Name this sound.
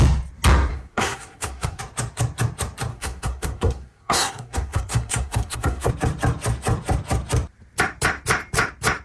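cutting board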